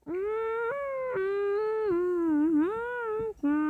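A child's voice singing wordlessly: one long drawn-out phrase whose pitch steps up and down, then a short lower note near the end.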